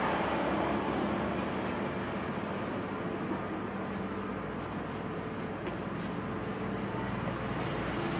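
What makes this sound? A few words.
traffic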